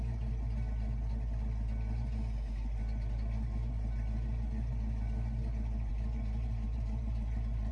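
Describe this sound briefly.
Foxbody Mustang's stock 5.0 HO V8, fitted with an E-303 camshaft, idling steadily at the exhaust outlet.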